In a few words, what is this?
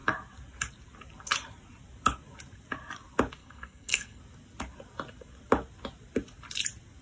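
chewing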